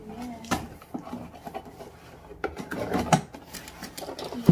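A long cardboard shipping box being opened by hand: a cutter working at the packing tape, then the flaps scraping and rustling, with a few sharp knocks of cardboard.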